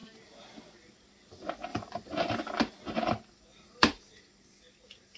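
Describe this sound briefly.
A cat rooting in a plastic tub of dry cat treats: small rattles and crunches of treats against the plastic.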